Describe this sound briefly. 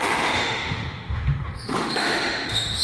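Squash rally: the ball cracking off the rackets and walls again and again, echoing in the court, with short high squeaks of shoes on the hardwood floor between hits.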